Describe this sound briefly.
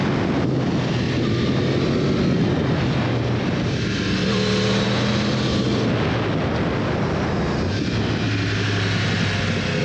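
2012 Yamaha YZF-R1's crossplane inline-four engine revving up hard, backing off and pulling up again several times, over a constant rush of wind noise.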